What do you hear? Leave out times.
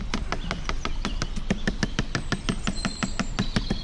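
Coconut palm flower stalk being beaten with a tapper's mallet.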